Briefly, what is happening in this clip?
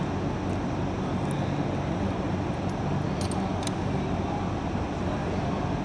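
Steady low machine hum of running shop machinery.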